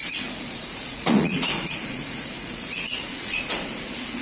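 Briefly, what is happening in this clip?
Asian palm civet squeaking: short, high-pitched squeaks in about six quick clusters.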